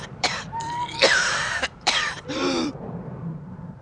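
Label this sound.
cough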